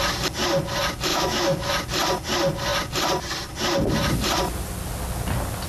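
Hand saw with a blade of mixed fine and coarse teeth cutting through a wooden board in quick, even back-and-forth strokes. The sawing stops about four and a half seconds in.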